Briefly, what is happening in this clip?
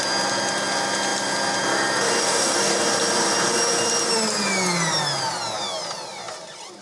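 Bosch stand mixer running, its whisk beating eggs in a stainless steel bowl.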